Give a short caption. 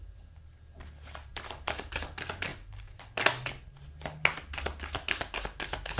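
A deck of tarot cards being shuffled by hand: a quick run of soft card flicks and clicks.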